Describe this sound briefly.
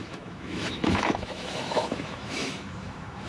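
Someone moving about inside a campervan.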